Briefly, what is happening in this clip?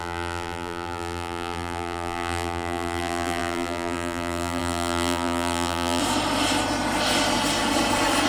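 Turbine engine and coaxial rotors of a large scale RC model Kamov Ka-32 helicopter in flight.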